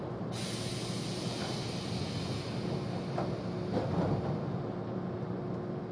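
Compressed-air hiss from a stationary 113 series electric train. It starts suddenly about half a second in and fades slowly, with two short clunks midway over the train's steady low hum.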